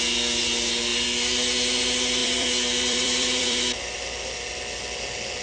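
Dental laboratory handpiece spinning a bristle brush loaded with rouge against a gold bridge, the final high-shine polishing stage: a steady motor whine with a loud hiss. About three and a half seconds in, the sound cuts to a quieter, even hiss as a cloth rag wheel spins on the handpiece to clear off excess rouge.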